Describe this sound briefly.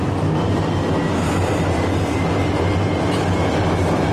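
CSR Zhuzhou A5 metro train heard from inside the car, picking up speed.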